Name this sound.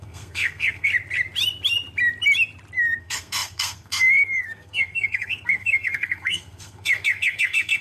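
leafbird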